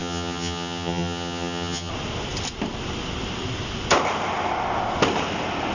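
Magazine change on a ParaOrdnance P-10 .45 pistol, with small clicks and clacks, then two sharp gunshots about a second apart in the second half, the first the loudest, over steady indoor-range noise.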